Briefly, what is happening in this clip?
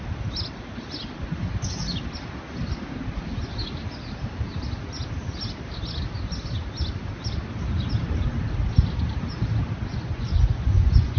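Small birds chirping, many short high calls again and again throughout, over a low, gusty rumble that swells a few times.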